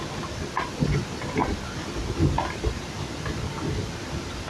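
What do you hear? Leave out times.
Scattered light clicks and taps of a partly disassembled Bort angle grinder's plastic housing and small parts being handled.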